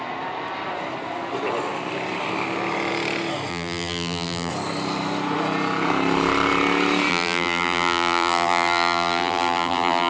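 Vintage racing motorcycle engines going round the circuit, several at once, their pitch rising and falling as the riders rev through the gears; they grow louder about halfway through as the bikes come nearer.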